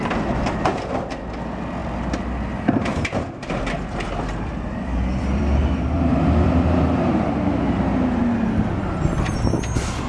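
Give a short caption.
2001 Peterbilt garbage truck with an Amrep automated side-loader arm working curbside carts. The diesel engine revs up and down several times to drive the hydraulic arm as it lifts, dumps and sets down carts.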